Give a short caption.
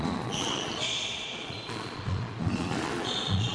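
Squash rally: the ball smacks off racquets and court walls in an irregular string of sharp hits with a hall echo, and sneakers squeak in short high chirps on the wooden court floor.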